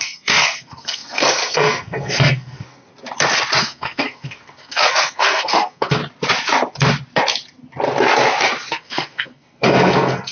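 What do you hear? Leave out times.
An Upper Deck hockey card retail box being torn open and its wrapped packs pulled out and handled: repeated irregular bursts of tearing cardboard and crinkling wrappers.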